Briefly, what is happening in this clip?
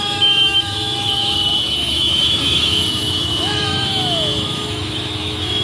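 Scooter and motorbike engines and road traffic, with people shouting and calling out over them.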